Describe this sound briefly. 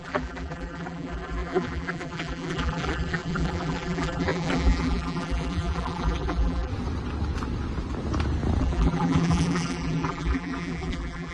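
A Toyota Corolla 1.8E drives slowly past on an unpaved road.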